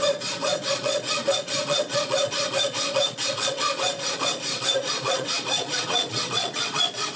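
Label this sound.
hacksaw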